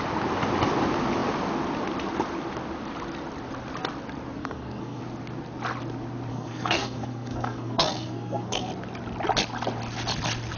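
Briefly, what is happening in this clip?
Pomeranian whimpering.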